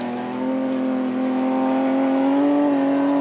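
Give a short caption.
Rally cars passing one after another on a gravel stage, their engines revving hard and falling away with each lift and gear change.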